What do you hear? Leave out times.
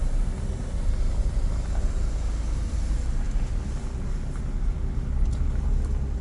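Steady low rumble of a vehicle driving slowly on a gravel road, heard from inside the cabin, with a faint steady hum running under it.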